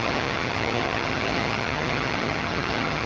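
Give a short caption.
Rusich metro train running at speed through a tunnel, heard from inside the car: a steady, loud roar with no breaks.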